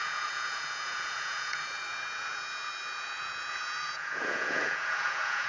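Steady rush of air past a paraglider pilot in flight, with a thin high steady whine that cuts off about three and a half seconds in, and a gust of wind hitting the microphone a little later.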